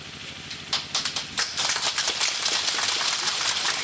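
Crowd applauding: many hands clapping break out about a second in and carry on as a dense patter of claps. Under it runs a steady low engine-like hum.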